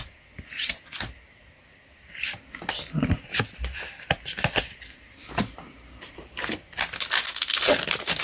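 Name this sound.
booster pack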